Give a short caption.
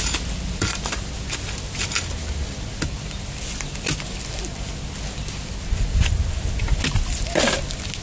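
Long-handled iron digging spade chopping into soil and roots at the base of a bamboo shoot to cut it free: about half a dozen sharp strikes at irregular intervals.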